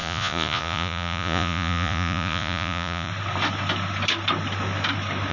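JCB 3DX backhoe loader's diesel engine running steadily while the backhoe digs, with scattered short knocks and scrapes of the bucket working the soil.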